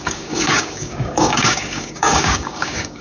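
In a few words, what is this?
spoon and bowl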